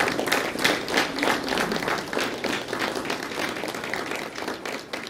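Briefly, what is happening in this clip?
Audience applauding.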